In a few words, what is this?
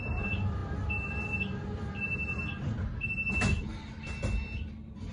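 bus door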